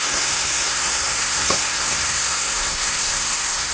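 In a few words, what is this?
aerosol can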